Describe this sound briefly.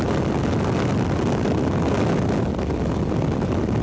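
Strong wind buffeting the microphone: a loud, steady rush.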